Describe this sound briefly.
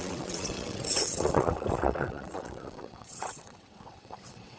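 Boat engine humming steadily, with waves splashing against the hull and wind on the microphone.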